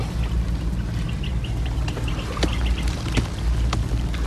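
Digging into a dry earthen bank with a hand tool: scattered sharp knocks and scrapes over a steady low rumble, with faint high chirps in the background.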